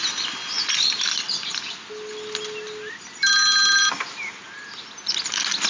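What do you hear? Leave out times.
An old rotary telephone ringing in three bursts, the last one short, with birds chirping around and between the rings.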